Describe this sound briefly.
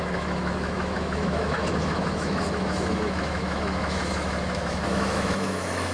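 LIAZ 706 trial truck's diesel engine working through deep mud, running steadily.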